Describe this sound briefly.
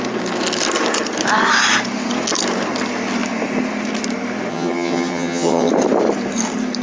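Pickup truck moving slowly, heard from the open bed: a steady low engine hum under scattered clicks and rattles.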